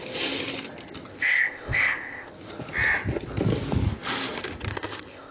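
Crows cawing: three short, harsh caws about one and a half to three seconds in, over low knocks and rustling close by.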